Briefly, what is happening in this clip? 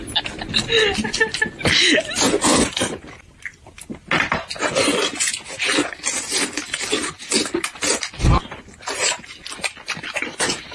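People eating noodles close to the microphone.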